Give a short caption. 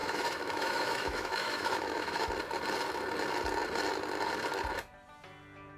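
Small electric food chopper running, its motor whining steadily as the blades grind raw beef with crushed ice into a paste.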